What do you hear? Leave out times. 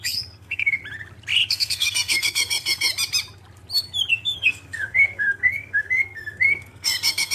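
Green leafbird (cucak ijo) singing: four long bouts of fast rattling trills, with quick high chirps and whistled notes in between. A faint steady low hum runs underneath.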